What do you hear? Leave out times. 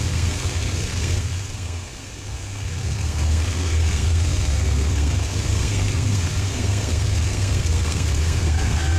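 Steady rushing of a flowing creek.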